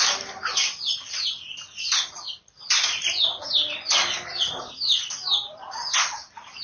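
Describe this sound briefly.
Repeated high-pitched chirping calls, many short calls in quick succession with brief pauses.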